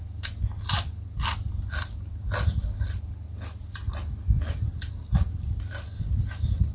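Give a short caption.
Close-miked eating sounds: chewing of papaya salad and fresh leaves, with scattered sharp clicks of a fork against the plate, over a steady low hum and a continuous high-pitched trill.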